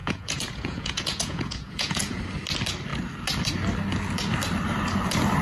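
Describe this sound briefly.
Roller-ski poles' metal tips clicking on asphalt as roller skiers skate past, many sharp clicks in quick succession, with a low rumble of roller-ski wheels on the pavement.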